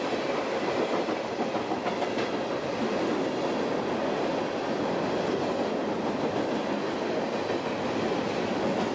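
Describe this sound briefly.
Cars of a mixed freight train (tank cars, covered hoppers and boxcars) rolling past on the adjacent track, a loud, steady noise of steel wheels on rail.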